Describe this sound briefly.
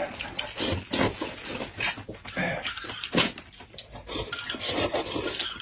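Close-miked eating sounds: irregular chewing, biting and mouth smacking.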